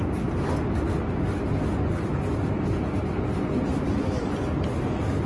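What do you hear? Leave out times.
Soft rubbing of palms rolling a rope of glutinous rice dough back and forth on a floured table, over steady room noise.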